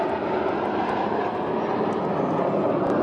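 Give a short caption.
Jet engines of Aermacchi MB-339 aircraft flying over in formation.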